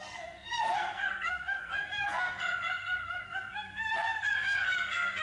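Human voices making high, pitched wailing cries, each call sliding down in pitch. Several overlap, with new cries starting about half a second in and again around two and three and a half seconds in.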